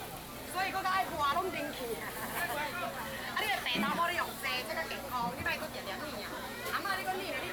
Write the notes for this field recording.
Walking in the traditional market, Walking in the alley